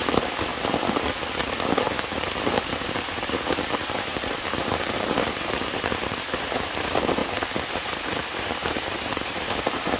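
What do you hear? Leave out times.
Heavy rain falling steadily, a dense hiss of rain on the ground and nearby surfaces.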